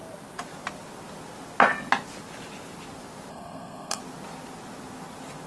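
Small, sharp clicks and taps of tools and parts being handled on a Kindle's circuit board: two faint clicks, then a loud double click about two seconds in, and one more click a couple of seconds later.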